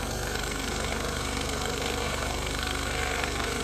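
Scroll saw running steadily, its reciprocating blade cutting through a thick block of wood.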